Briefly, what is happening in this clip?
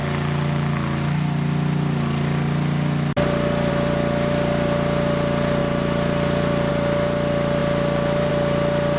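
Ingersoll 7020L garden tractor engine running steadily.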